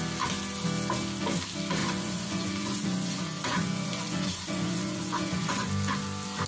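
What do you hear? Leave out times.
Snail meat sizzling in garlic butter in a frying pan, stirred with a wooden spatula that scrapes and taps against the pan again and again.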